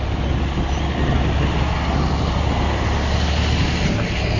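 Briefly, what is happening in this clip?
John Deere 6150R tractor's six-cylinder diesel engine running steadily as the tractor drives past on a road towing a folded cultivator, with tyre noise.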